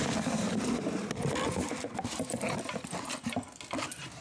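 Cardboard parcel box being opened and handled by hand: rustling cardboard with a quick run of clicks and knocks that thins out toward the end.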